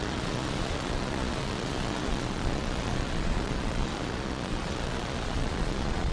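Steady rush of a fast-flowing mountain river, an even hiss of white water with no let-up.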